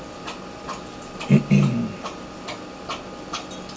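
A man clears his throat twice, about one and a half seconds in, over faint, steady ticking at about two ticks a second.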